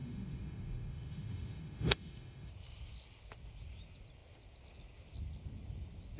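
A golf iron striking the ball from the fairway: one sharp crack about one and a half seconds in, over a steady low rumble of wind on the microphone.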